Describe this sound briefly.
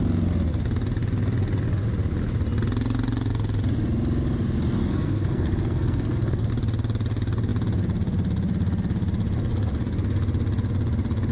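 Quad bike (ATV) engine running at low speed, its pitch rising and falling a little with the throttle, heard from on board the moving machine.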